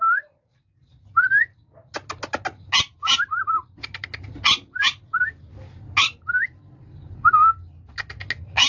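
Rose-ringed parakeet calling: a string of short rising whistles mixed with sharp, shrill chirps and squawks, coming every half second or so.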